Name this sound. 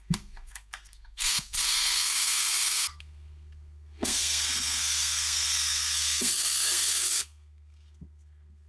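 spray gun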